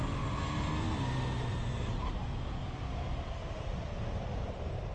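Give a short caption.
Electric RC buggy accelerating hard over dirt, heard from a camera on the car.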